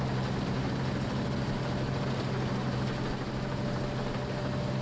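8060 rice combine harvester running steadily while cutting lodged paddy, its engine a steady low drone heard close up from the operator's seat. A faint high whine joins about a second in.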